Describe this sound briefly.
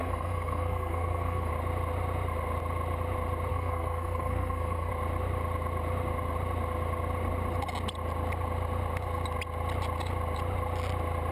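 Sport motorcycle engine idling steadily.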